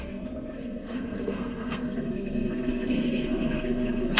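Steady low hum of the ferry's machinery inside a small cabin. A sharp click at the start as the door's metal lever handle is worked, and another click near the end.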